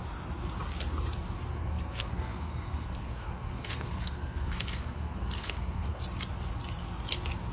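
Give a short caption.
Sulcata tortoises biting and chewing prickly pear cactus pads.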